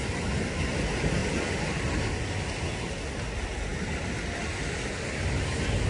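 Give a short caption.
Steady low rumble with an even hiss over it: wind buffeting the phone's microphone over the wash of sea waves on the shore.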